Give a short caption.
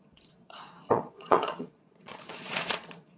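Tableware at a meal.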